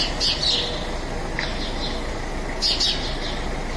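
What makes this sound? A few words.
bird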